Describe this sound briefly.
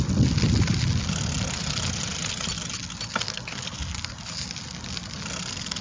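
Riding noise from a KhVZ Sputnik bicycle rolling over rough, cracked asphalt: a steady low rumble with hiss, broken by a few sharp clicks from bumps.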